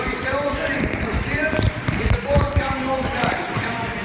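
Indistinct chatter of boat passengers, with a few sharp, dull thumps about two seconds in.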